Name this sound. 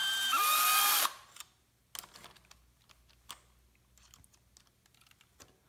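power screwdriver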